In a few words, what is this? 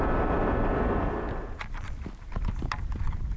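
boat motor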